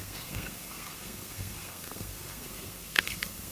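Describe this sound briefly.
Domestic cat purring faintly and steadily while being brushed with a grooming brush.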